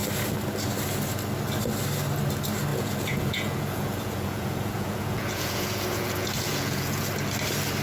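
A hand working a coarse mix of jaggery pieces and ground spices in a metal pot: a steady gritty rustling and scraping, with a couple of sharper clicks.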